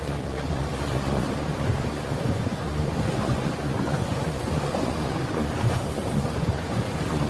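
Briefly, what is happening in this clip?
Steady wind buffeting the microphone over the low, even hum of a small boat's engine running on open water, with water washing past.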